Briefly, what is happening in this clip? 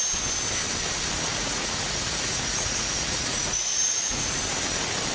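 Angle grinder grinding a weld bead flush on thin square iron tubing: the rasp of the disc on metal under a steady high whine.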